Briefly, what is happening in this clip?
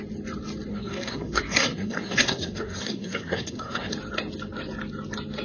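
Caracal chewing and tearing raw chicken.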